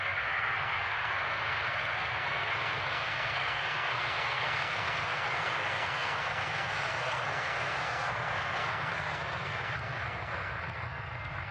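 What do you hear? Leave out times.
Jet airliner engines at high power.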